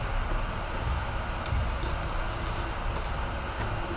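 A few faint, short computer mouse clicks over steady background hiss.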